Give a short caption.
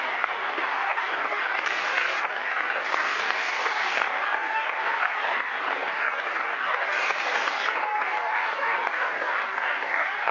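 A large audience applauding, many people clapping in a dense, steady stream that keeps up throughout.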